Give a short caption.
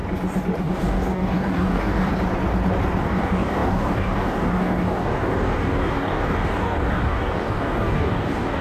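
Hino Profia semi-trailer truck's diesel engine running steadily as it backs up.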